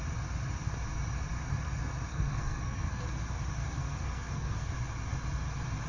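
Gas stove burner flame burning on high with a steady low rumble, used to sear raw horse meat held over it.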